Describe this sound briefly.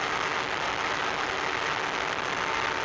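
Electric RC plane's motor and propeller running steadily in flight at about ten thousand rpm, heard from on board as a constant whir with a strong rushing hiss.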